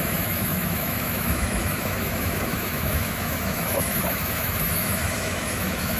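Motorized HO scale model railroad turntable turning, its drive running steadily, with one light click about four seconds in.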